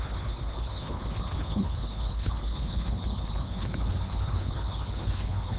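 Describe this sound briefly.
Steady high-pitched chorus of insects such as crickets, unbroken throughout, over a low steady hum.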